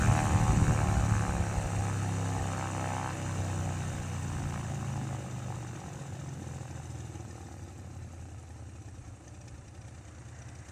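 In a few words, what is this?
aircraft engine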